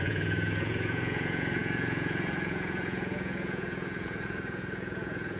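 A vehicle's engine running close by with a low, even pulsing beat, getting louder about half a second in and then slowly fading as it moves past.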